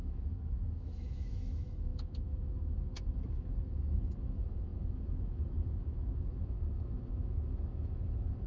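Steady low rumble of a car's engine and tyres, heard from inside the cabin while it drives slowly in motorway traffic. A few light clicks and a short hiss come about one to three seconds in.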